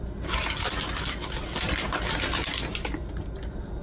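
Parchment paper crinkling and rustling as a tray lined with it is handled and lifted: a rapid run of small crackles lasting about two and a half seconds, stopping about three seconds in.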